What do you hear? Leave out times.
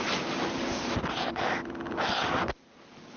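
Holstein heifers mooing several times, each call rising in pitch.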